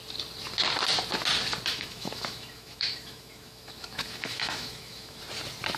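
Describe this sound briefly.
Dried catnip leaves crackling and rustling in irregular bursts of quick, crisp clicks, as a cat noses and chews at loose catnip.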